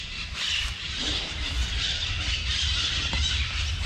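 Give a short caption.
Birds calling and chirping in the open, with short calls scattered throughout.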